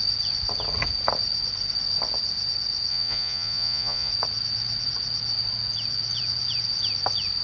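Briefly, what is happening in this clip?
Insects shrilling in a steady high-pitched chorus.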